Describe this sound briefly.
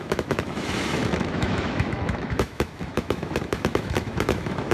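Aerial fireworks display: a continuous barrage of shells bursting in rapid, irregular bangs.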